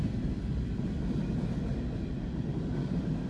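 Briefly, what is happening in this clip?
Freight train of tank cars and hopper cars rolling past, a steady rumble with the clatter of wheels on the rails.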